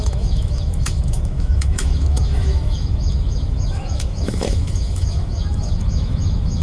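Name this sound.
plastic parts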